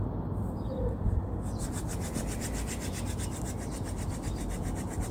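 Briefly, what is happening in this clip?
Hand-drill friction fire: a wooden spindle spun back and forth between the palms, its tip grinding into a wooden hearth board with a steady rubbing whirr.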